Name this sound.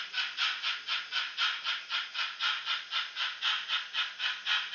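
model train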